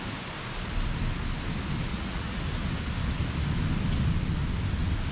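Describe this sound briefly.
Steady rain falling, with thunder rumbling under it.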